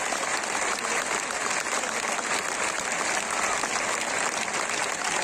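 A large crowd of thousands applauding: dense, even clapping that holds steady throughout.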